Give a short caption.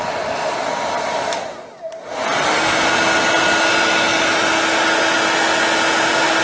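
Electric hair dryer blowing steadily to dry wet paint.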